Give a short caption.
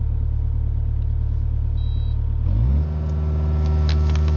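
Heavy machine's engine idling with a steady low hum.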